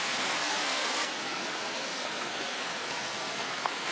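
A rain-swollen stream rushing steadily, an even hiss of running water that eases slightly about a second in.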